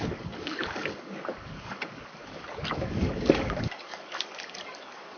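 Canoe on a windy lake: water lapping at the hull with scattered light knocks and clicks, and wind buffeting the microphone until about three and a half seconds in. A sharp click comes near the end.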